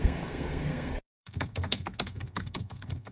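A knock, then low room noise that cuts out about a second in. A rapid run of typing clicks, like keys on a computer keyboard, follows for about two and a half seconds.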